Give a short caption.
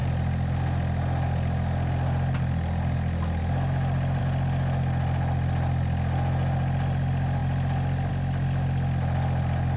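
Alstor 834 forwarder's three-cylinder diesel running steadily while its hydraulic crane works, dipping slightly under load now and then. A few brief high squeaks sound over it.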